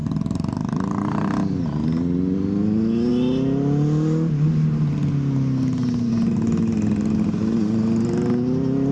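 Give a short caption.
Benelli TNT 600i motorcycle's inline-four engine running at low speed in traffic. Its pitch rises and falls as the throttle is opened and closed.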